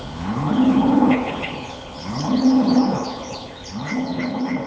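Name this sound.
animal call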